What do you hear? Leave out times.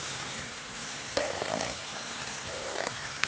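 Eggs frying in hot oil in a black frying pan over a wood fire.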